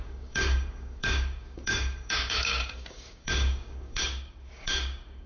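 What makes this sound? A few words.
hammer on anvil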